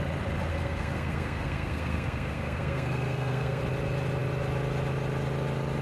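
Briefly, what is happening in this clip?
Triumph Speed Twin 900's 900 cc parallel-twin engine on the move, heard from the rider's seat.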